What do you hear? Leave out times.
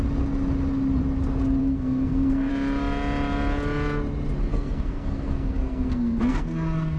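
Mazda Miata's 1.6-litre four-cylinder engine heard from inside the cabin under hard driving, its pitch climbing and falling again and again as the driver accelerates, lifts and shifts gears, with steady tyre and road noise underneath.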